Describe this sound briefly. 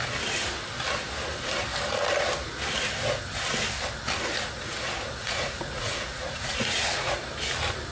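Hands rubbing and tossing damp coarse semolina in a wooden bowl: a faint, irregular gritty rustle of grains against each other and the wood. The semolina is being mixed with sugar and sprinkled water, worked by hand rather than kneaded.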